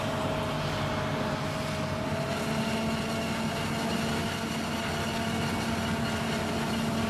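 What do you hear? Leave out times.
A New Holland self-propelled forage harvester chopping maize, its engine and chopper running steadily under load, mixed with the tractor hauling the silage trailer alongside.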